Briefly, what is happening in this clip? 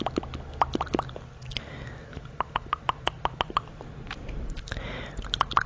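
ASMR mouth sounds close to the microphone.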